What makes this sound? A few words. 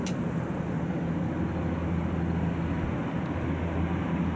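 turboprop aircraft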